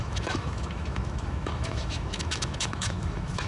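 Tennis ball struck by rackets in a rally. A loud serve hit comes under half a second in, then a fainter hit from across the court about one and a half seconds in, then a second loud near hit just before the end, with softer ticks between.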